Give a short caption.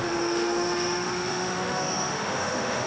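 Porsche 911 GT3 Cup's naturally aspirated flat-six heard from inside the cockpit at full throttle. Its pitch climbs steadily.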